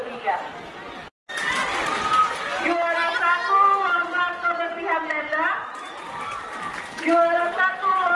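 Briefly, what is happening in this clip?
A woman speaking into a handheld microphone, over background chatter.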